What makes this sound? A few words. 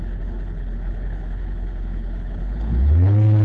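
racing car engine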